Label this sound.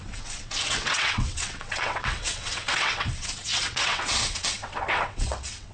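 book pages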